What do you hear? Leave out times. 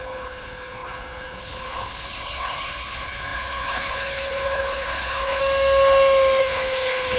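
Radio-controlled Me-262 Schwalbe model jet flying overhead, its engines giving a steady whine.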